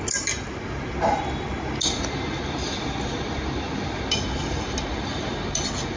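Eating utensils, chopsticks and a plastic spoon, clicking and scraping against a frying pan and plate as noodles are eaten. There are about six short, sharp clicks, unevenly spaced.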